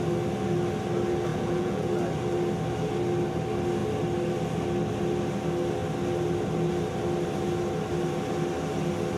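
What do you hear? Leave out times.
Coffee drum roaster running: its motor and turning drum give a steady hum with a few constant tones, one of them faintly pulsing, while a batch of beans roasts.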